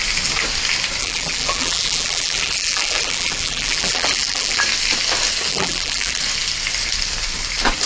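Slices of beef sizzling on a grill over a wood fire: a steady frying hiss with scattered sharp pops. It stops abruptly near the end.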